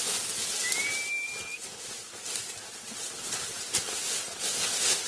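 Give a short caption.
Rustling and crackling of dry grass and brush as a hunting hound noses and tugs at a wild boar.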